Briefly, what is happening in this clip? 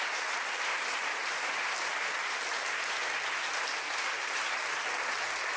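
Audience applauding: steady, dense clapping from a full house.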